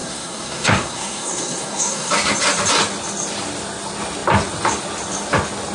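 Kitchen knife cutting into raw chicken pieces and knocking on a wooden cutting board: several sharp knocks a second or two apart, with faint rubbing from handling the meat.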